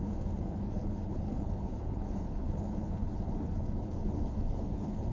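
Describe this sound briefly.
Steady low road and engine noise of a car driving at moderate speed, heard from inside the cabin.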